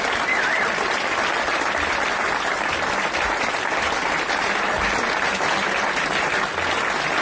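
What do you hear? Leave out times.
Audience applauding steadily: dense, continuous clapping from a packed club crowd.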